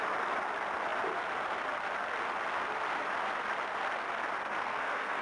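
Huge crowd applauding and cheering, a steady unbroken roar of clapping and voices.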